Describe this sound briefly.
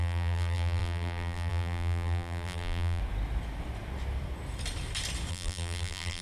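Amplified dry plant material, picked up by contact microphone and played through a loudspeaker. A low rumble of handling comes first.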